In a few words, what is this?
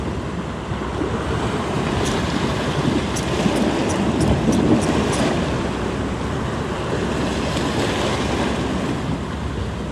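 ocean waves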